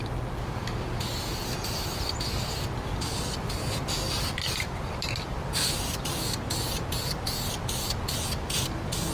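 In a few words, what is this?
spray can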